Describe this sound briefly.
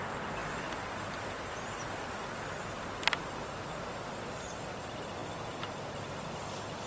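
Outdoor summer ambience dominated by a steady high-pitched insect trill.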